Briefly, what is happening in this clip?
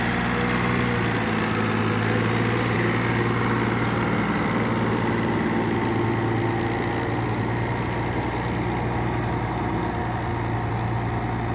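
Farmtrac Champion 42 tractor's three-cylinder diesel engine running steadily under load while it drives a 9-foot rotavator through the soil, slowly fading as it moves away.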